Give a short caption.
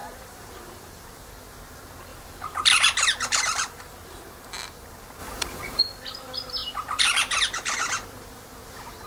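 Eastern rosella chattering.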